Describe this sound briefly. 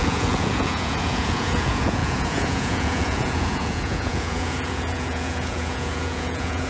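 Bulldozer's diesel engine running with a steady low drone.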